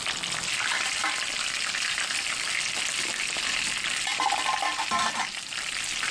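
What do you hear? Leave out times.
Breaded chicken drumsticks deep-frying in rendered beef-intestine (daechang) fat: a steady sizzle with crackling.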